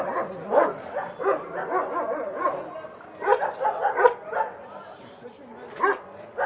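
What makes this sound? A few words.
dog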